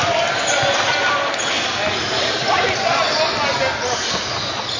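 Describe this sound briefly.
Basketball dribbled on a hardwood gym floor amid crowd voices and shouts, echoing in a large gymnasium.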